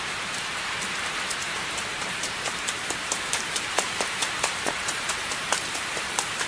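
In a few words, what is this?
rain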